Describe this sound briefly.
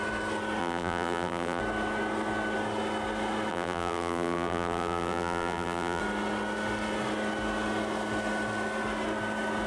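Echo PB-580T backpack leaf blower's two-stroke engine running at high throttle, with the rush of air from the nozzle.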